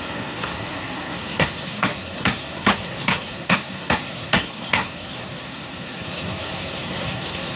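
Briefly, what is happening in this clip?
Hammer blows on wood, as in nailing a shelf together.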